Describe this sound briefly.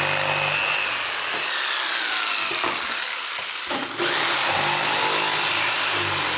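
Ryobi corded jigsaw cutting through plywood along a curved line, its motor speed rising and falling as the blade is steered.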